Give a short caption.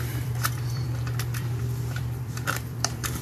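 Screwdriver tightening the Phillips mounting screws of a wall outlet into a metal box: scattered small clicks and scrapes of the tip on the screw heads, over a steady low hum.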